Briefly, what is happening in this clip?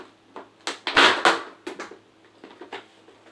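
Hard plastic Beyblade stadium parts being handled and knocked together: scattered clicks and taps.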